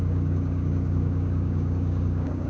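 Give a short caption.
Diesel truck engine idling steadily, heard from inside the cab.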